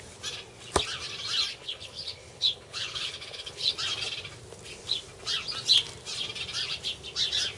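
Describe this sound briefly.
Irregular rustling and handling noise as a knife and its leather sheath are handled.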